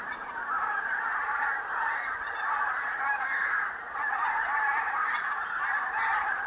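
A distant flock of bean geese calling, a faint, unbroken chorus of many overlapping honks.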